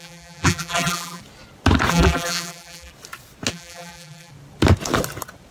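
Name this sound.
slime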